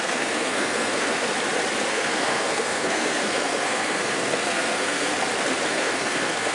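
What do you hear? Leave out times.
Creek water running over rocks in a steady rush.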